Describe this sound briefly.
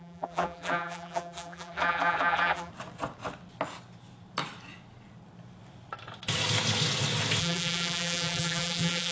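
Chef's knife chopping garlic on a wooden cutting board.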